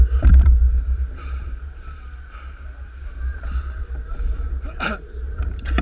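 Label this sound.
bicycle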